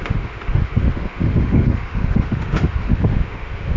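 Rustling and bumping of a power cord and plug being handled and pushed into a wall socket, with a few sharp clicks.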